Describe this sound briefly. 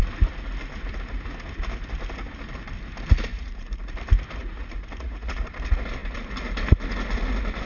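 Skeleton sled's steel runners sliding fast over a bobsled track's ice, heard through a camera mounted on the sled: a continuous rushing scrape with heavy wind and vibration rumble, broken by many sharp knocks as the sled jolts through the curves.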